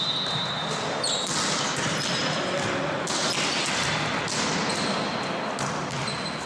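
Volleyball being passed and set by hand in a large sports hall: sharp smacks of the ball on forearms and hands, several of them about a second apart, each echoing in the hall.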